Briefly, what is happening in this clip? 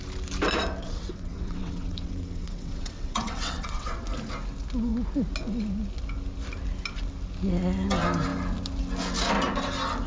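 Food sizzling on a grill, with a metal utensil clicking and scraping now and then as the pieces are moved or turned, over a steady low hum.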